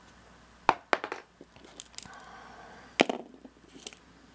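Sharp clicks and taps of small rusty metal finds, such as fishing hooks, being handled and set down on a cardboard sheet, in several short clusters.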